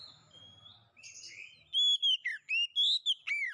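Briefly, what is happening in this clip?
Male Oriental magpie-robin singing.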